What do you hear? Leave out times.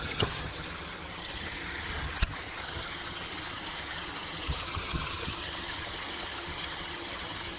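Steady hiss of outdoor background noise, with a few brief light knocks scattered through it.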